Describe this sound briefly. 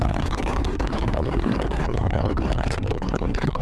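Loud, steady wind rush over a helmet-mounted camera's microphone on a motorcycle at highway speed, with the bike's running and road noise blended underneath.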